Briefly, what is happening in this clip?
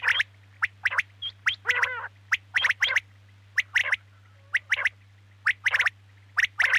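Quail calling over and over, a recorded calling track of the kind played to lure quail when hunting.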